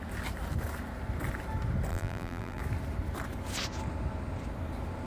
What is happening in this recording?
Soundscapes > Urban
Bus stopped 26
Where: Hervanta Keskus What: Sound of a bus stopped at a bus stop Where: At a bus stop in the evening in a cold and calm weather Method: Iphone 15 pro max voice recorder Purpose: Binary classification of sounds in an audio clip
traffic, bus, bus-stop